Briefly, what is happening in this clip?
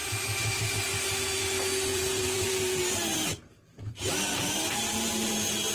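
Bosch GSB 120-LI 12 V cordless drill/driver driving an 11 cm screw into dry pine with no pilot hole.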